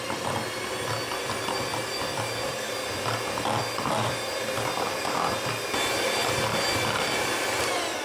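Electric hand mixer running at steady speed, its beaters whisking an egg into creamed butter and sugar in a glass bowl. There are a couple of sharp knocks about three and a half seconds in, and the motor winds down near the end.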